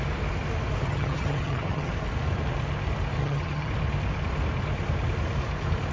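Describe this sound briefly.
Harbour ambience.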